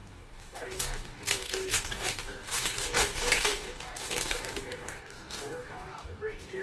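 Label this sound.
card pack wrapper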